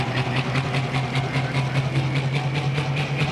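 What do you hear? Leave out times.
Turbocharged diesel engine of a John Deere super stock pulling tractor running hard: a deep pulsing note climbs slowly.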